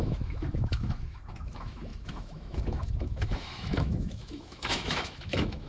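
Irregular low wind rumble on the microphone, with three sharp knocks about four and a half seconds in.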